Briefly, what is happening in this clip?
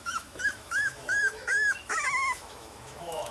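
Staffordshire bull terrier puppy whimpering.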